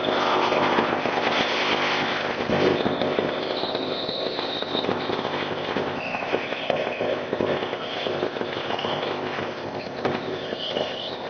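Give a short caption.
Rockets and firecrackers banging and crackling continuously, many going off at once.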